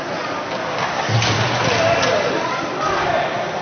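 Ice hockey game sound in an indoor rink: faint distant voices of players and spectators over a steady background, with a couple of light clicks of stick or puck about a third and half way through.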